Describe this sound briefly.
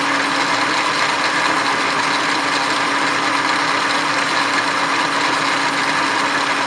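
Boye & Emmes 16-inch engine lathe with its 5 HP drive running under power: a steady mechanical whir with gear whine from the head and drive.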